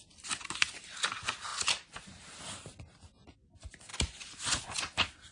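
Glossy catalogue pages rustling and crinkling as they are turned by hand, in two bouts with light flaps and taps of the paper, the second starting about three and a half seconds in.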